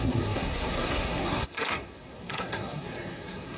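A low outdoor rumble cuts off suddenly less than two seconds in, giving way to a quiet room where a door handle and latch click, followed by a second, lighter click.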